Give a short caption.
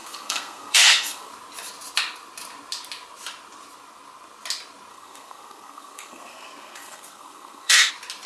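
A plastic pry tool working the seam of a dash cam's plastic case: scattered small clicks.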